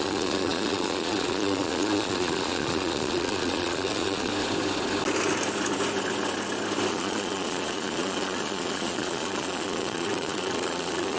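Electric mixer grinder motor running steadily at full speed, its steel jar grinding chopped fresh coconut into powder.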